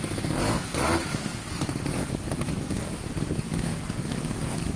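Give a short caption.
Vintage pre-1965 trials motorcycle engines working at low revs over rocks, the revs rising and falling in short blips as the riders feed the throttle through the section. Occasional sharp knocks are heard over the engines.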